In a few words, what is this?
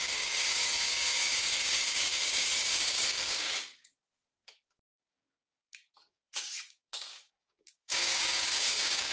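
impact driver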